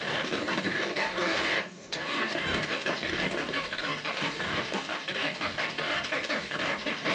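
Isuzu Trooper's carburetted engine cranked on its starter motor without firing. It goes in two long spells with a short break about one and a half seconds in. The engine is getting no spark, and the long cranking drains the battery.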